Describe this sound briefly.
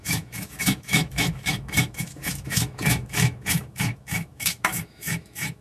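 Scales being scraped off a striped bass with a metal scraper.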